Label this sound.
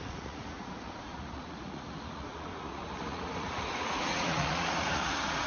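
bus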